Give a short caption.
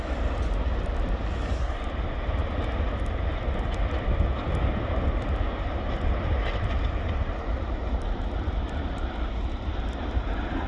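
Lava fountains at an erupting fissure vent giving a steady roar with a heavy low rumble.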